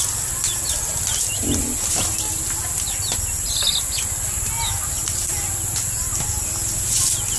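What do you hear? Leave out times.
Birds chirping in short falling notes over a steady high hiss.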